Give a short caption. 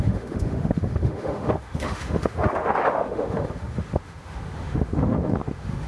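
Wind buffeting the microphone aboard a small boat at sea, over a steady low rumble of water and boat noise, gusting louder a few times.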